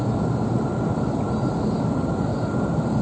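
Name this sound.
industrial ambience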